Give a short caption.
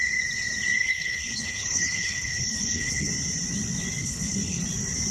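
Insects droning steadily in forest ambience.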